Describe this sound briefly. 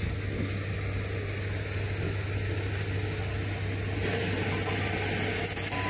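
Heavy diesel engine of a LiuGong bulldozer running steadily as it pushes dirt.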